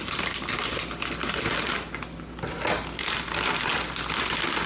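A white plastic mailer bag crinkling and rustling as it is opened and pulled apart by hand, with a sharper crackle about two and a half seconds in.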